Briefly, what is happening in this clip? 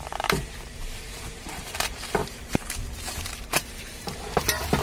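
Cardboard packaging and packing tape being ripped and pulled off a new heater core by hand: irregular tearing, crinkling and sharp knocks.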